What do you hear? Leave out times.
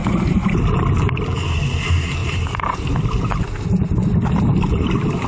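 Underwater sea sound around a submerged camera.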